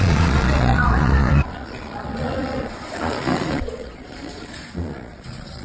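A loud rushing rumble of street noise that cuts off suddenly about one and a half seconds in. After it, quieter voices talk in the background.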